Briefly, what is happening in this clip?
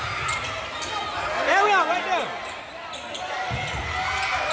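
Basketball bouncing on a hardwood gym court during live play, with players' and spectators' voices and shouts throughout.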